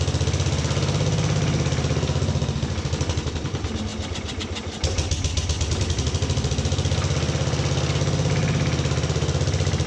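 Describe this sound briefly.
Rebuilt Briggs and Stratton model 23A single-cylinder engine cold-starting with no choke hooked up.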